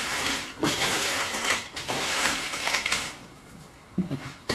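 Walkers potato crisps rustling and crackling as fingers stir them around a bowl, for about three seconds; it then goes quieter, with a few short knocks near the end.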